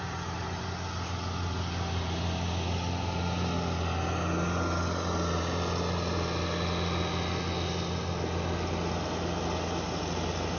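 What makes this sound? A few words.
school bus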